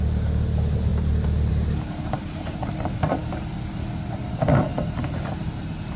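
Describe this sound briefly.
A small engine running steadily, louder for a while.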